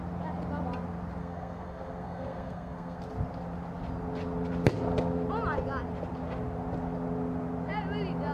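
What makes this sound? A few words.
baseball bat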